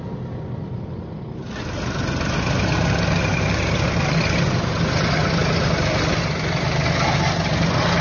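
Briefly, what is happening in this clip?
Diesel engines of farm tractors and a backhoe loader running steadily.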